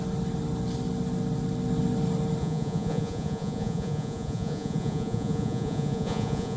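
Steady low rumble of idling police vehicles, with a faint constant hum tone running under it.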